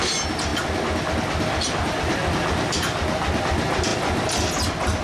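Band sawmill machinery running steadily with a pulsing low hum. A few short sharp knocks and squeaks come as a teak log is shifted on the mill carriage.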